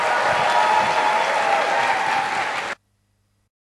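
Audience applauding, swelling at first and then steady, cut off abruptly about three seconds in.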